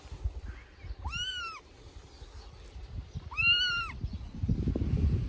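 Three-week-old kitten meowing loudly, two high calls about two seconds apart, each rising and then falling in pitch. A low rumbling noise comes in near the end.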